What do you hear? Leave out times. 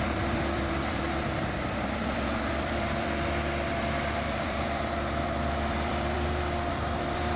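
Loaded Mack dump truck's diesel engine running as it drives over a dirt road, steady throughout, with a thin whine that slowly rises in pitch.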